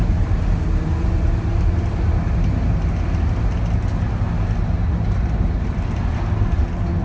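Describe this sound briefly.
Scania K280 city bus's rear-mounted five-cylinder diesel engine running under way, heard inside the bus, its note rising and falling as the revs change.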